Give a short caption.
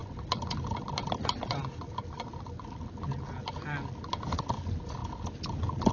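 Rain pattering on a vehicle's windshield and roof in many irregular small ticks, heard inside the cabin over the low rumble of the vehicle on the road.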